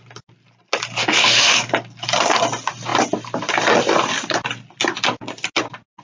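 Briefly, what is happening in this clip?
Paper rustling and crinkling as a large manila envelope is handled and the sheets inside are pulled out, in two long stretches.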